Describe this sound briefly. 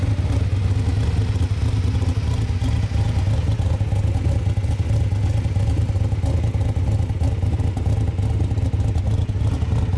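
A car engine idling steadily, a loud, even low rumble.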